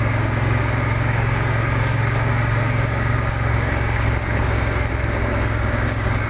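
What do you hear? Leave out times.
Motorcycle engine running at a steady cruising speed, its low note holding nearly constant, under a steady rush of wind and road noise.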